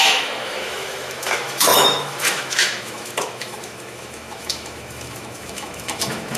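Hammer blows on a steel tool set against the brake rotor's retaining screws, knocking loose screws that are extremely tight: one sharp crack just after the start and a second, ringing strike about one and a half seconds in. A few light metallic clicks follow as a freed screw is worked out by hand.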